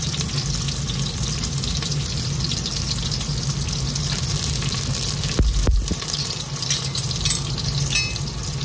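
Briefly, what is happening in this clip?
Sliced onions frying in hot ghee in a steel pot.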